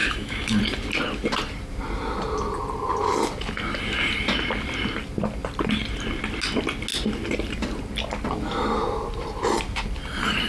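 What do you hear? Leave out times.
A person eating ground-meat soup at close range: chewing and mouth noises with many short, sharp clicks scattered throughout.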